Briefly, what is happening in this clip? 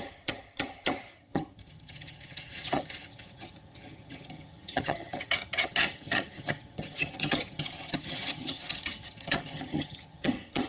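A thin metal blade being forced and worked under the glued edge of a model railway platform to pry it loose.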